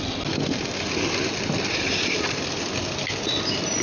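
Fish fillets in a foil tray and chicken sizzling on a charcoal kettle grill, with one sharp click about three seconds in as metal tongs touch the tray.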